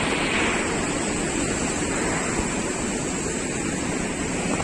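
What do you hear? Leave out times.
Steady rushing of water released through a dam's open spillway gates, churning in white rapids around rocks below.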